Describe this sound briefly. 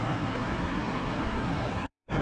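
Waterfall cascading down a rocky woodland gully: a steady rush of falling water.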